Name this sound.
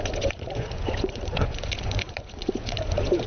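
water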